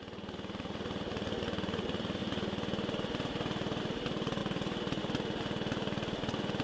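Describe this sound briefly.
A small engine running steadily.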